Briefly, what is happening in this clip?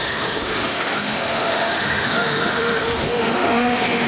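Two go-kart engines revving, their pitch repeatedly rising and falling as the karts slide and accelerate around the track.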